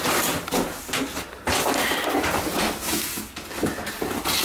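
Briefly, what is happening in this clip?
A large cardboard box being cut open and handled: irregular tearing, scraping and rustling of cardboard, with a few short knocks.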